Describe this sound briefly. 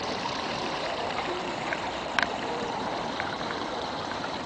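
Steady sound of water flowing in shallow ornamental pools laid around tram tracks.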